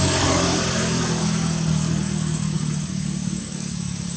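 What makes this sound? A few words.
vehicle engine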